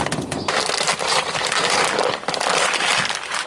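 Clear plastic bag crinkling and rustling as a wheel hub assembly is unwrapped from it by hand; the crinkling stops a little before the end.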